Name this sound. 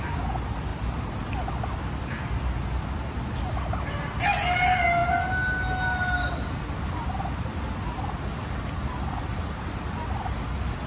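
fowl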